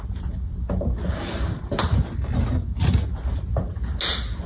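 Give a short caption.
Cutters snipping off plastic zip-tie tails: four sharp snips at uneven intervals, the last after a long pause, with faint rustling of the mesh in between.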